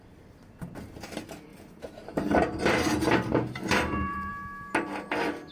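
Steel crucible and tools clanking and scraping against each other, with sharp knocks. About three and a half seconds in, a brief metallic ring sounds after a knock.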